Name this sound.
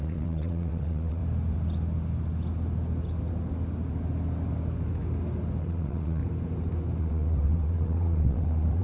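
engine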